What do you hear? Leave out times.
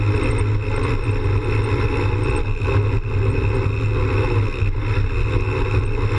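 Steady rumbling drone of a mountain bike rolling along a dirt trail, as picked up by a camera mounted on the bike: tyre noise on dirt and rattle through the mount, unbroken throughout.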